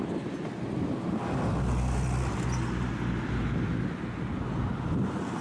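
Low rumble of a motor vehicle passing by, strongest about one and a half to three seconds in, over wind buffeting the microphone.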